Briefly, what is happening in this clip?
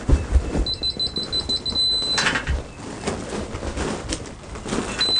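Laser-level receiver on a grade rod beeping.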